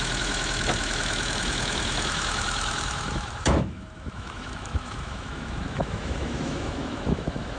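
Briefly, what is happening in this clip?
Nissan Skyline FR32's CA18i four-cylinder engine idling steadily, heard from an open engine bay.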